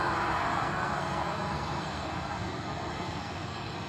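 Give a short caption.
Boeing 737-800's CFM56-7B jet engines running at taxi power as the airliner rolls past: a steady whine over a rushing hiss.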